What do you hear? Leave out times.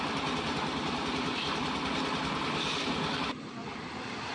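Engine-driven concrete mixer machine running steadily, its drum turning.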